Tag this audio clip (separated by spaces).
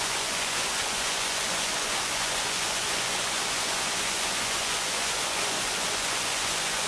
sharp-waterfall field-recording water small-waterfall